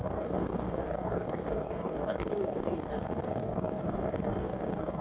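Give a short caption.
Cessna 172's piston engine and propeller heard from inside the cabin: a steady, even drone with a held tone, as the plane rolls along the runway.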